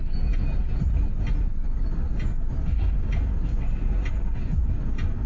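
Steady low rumble of road and engine noise from a car driving along, heard from inside the cabin.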